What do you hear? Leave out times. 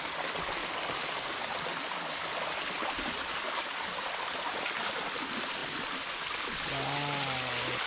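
Rushing water of a waterfall and its stream, a steady hiss.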